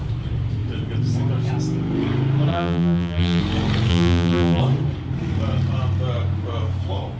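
A motor vehicle's engine running nearby, a low rumble that grows louder toward the middle and eases off near the end, with faint voices underneath.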